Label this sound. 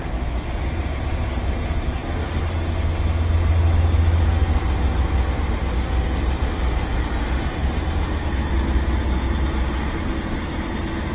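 RC tractor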